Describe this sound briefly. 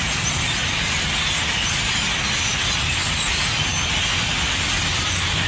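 A large flock of birds chattering at a distance, blending into a steady wash of sound, over a steady low hum.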